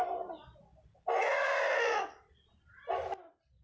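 Bangkok game rooster calling: a short call, then a loud, rough crow of about a second, then another short call.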